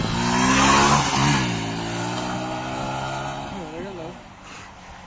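Honda Fan 125's single-cylinder pushrod engine revving up as the motorcycle accelerates away, its pitch climbing and briefly dipping about one and a half seconds in. It then holds a steady note as it fades into the distance.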